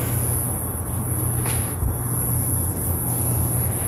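Crickets chirring steadily in a high, even band, over a low steady hum. A faint tick comes about one and a half seconds in.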